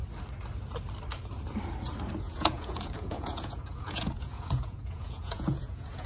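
Thin black ash splints clicking and rustling against each other as a basket is woven by hand: scattered light taps, with one sharper click about two and a half seconds in.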